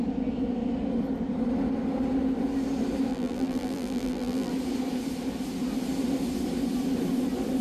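Fukuoka City Subway N1000 series train running at a steady speed, heard inside the car: a loud, even running rumble with a steady low hum and no rise or fall in pitch.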